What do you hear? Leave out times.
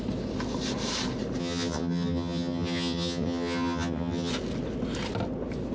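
Steady hum inside a car, with a few light clicks and scrapes of forks in takeout containers during a meal.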